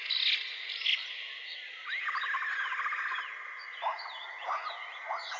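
Nature soundscape of birds chirping and whistling short rising and falling calls over a steady high-pitched background chorus.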